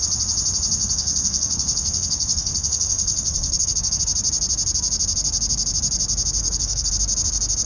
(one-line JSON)
{"title": "Rte d'Aix, Chindrieux, France - cigale", "date": "2022-08-12 12:20:00", "description": "Cigale dans un pommier au sommet de la côte de groisin, il fait 32° circulation sur la RD991, quelques voix de la plage de Chatillon au loin. Zoomh4npro niveau préampli 100.", "latitude": "45.80", "longitude": "5.86", "altitude": "275", "timezone": "Europe/Paris"}